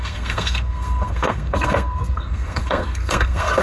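Scattered clicks and knocks of hands working among plastic parts and connectors in a car's engine bay, over a steady low rumble.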